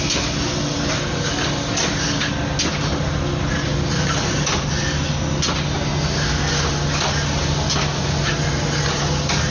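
Sawmill machinery running with a steady hum, with sharp metallic clicks at uneven gaps about once a second.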